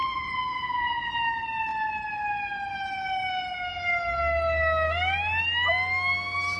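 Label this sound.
siren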